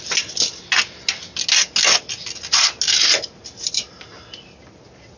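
Steel tape measure being pulled out and handled: a quick run of short, sharp scraping and clicking strokes that stops about three and a half seconds in.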